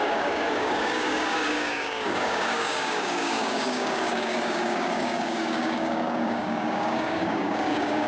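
A pack of NASCAR Late Model stock cars racing, their V8 engines running at high revs, with several engine notes overlapping and rising and falling as the cars pass. The level dips briefly a little over one and a half seconds in.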